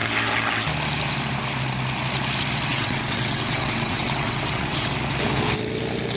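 Supermarine Spitfire Mk IX's Merlin V-12 running at low power while taxiing, a steady propeller-driven drone. The sound changes abruptly about half a second in, from the two fighters flying past, and again near the end, to a P-51D Mustang's Packard Merlin taxiing.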